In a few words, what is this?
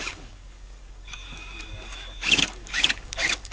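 RC truck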